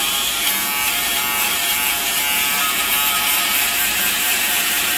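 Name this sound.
electric shaver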